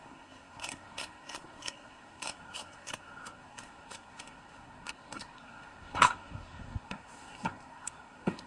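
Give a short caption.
Knife blade scraping the skin off a potato.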